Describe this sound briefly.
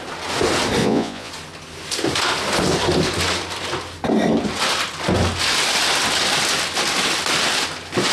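Clear plastic packaging crinkling and rustling as it is pulled off a boxed portable power station.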